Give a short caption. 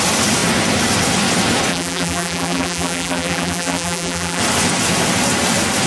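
Corn flake extrusion and flaking line machinery running: a steady, loud mechanical din of motors and moving parts.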